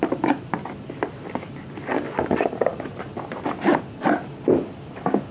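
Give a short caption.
Cardboard Mac mini box being handled and opened: irregular scrapes, taps and rustles of card sliding and knocking.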